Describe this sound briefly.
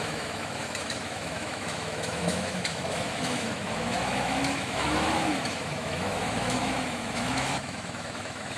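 Diesel engine of a loaded palm-fruit truck revving up and down, its pitch rising and falling as it labours through slippery mud.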